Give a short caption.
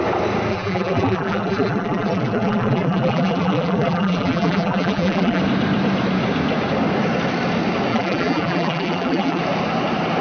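Leopard 2 main battle tanks driving slowly past in a column: steady running of their V12 diesel engines with a high whine that drifts up and down in pitch.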